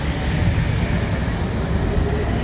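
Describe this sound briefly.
Go-karts running around a track: steady motor and tyre noise with faint whining tones that rise and fall a little.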